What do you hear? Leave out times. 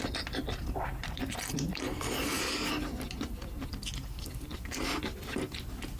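Close-miked eating of spicy noodles in thick red sauce.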